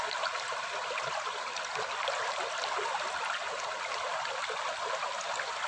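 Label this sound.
stream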